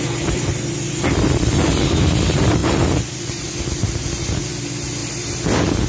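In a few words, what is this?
air blow gun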